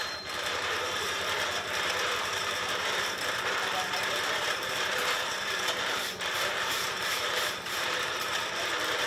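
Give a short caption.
Blacksmith's coal forge with its air blast running and the fire burning hard: a steady rushing noise with a faint motor hum.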